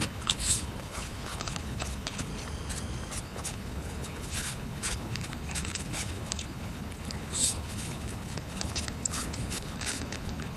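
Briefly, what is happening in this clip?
Eating at a table: chopsticks and a plastic spoon picking through fish in a styrofoam food box, with scattered small clicks and scrapes and some chewing. A steady low rumble runs underneath.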